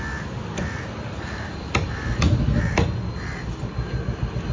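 Heavy knife chopping through fish on a wooden chopping block: four sharp knocks, two of them close together about two seconds in. Crows caw over and over behind it.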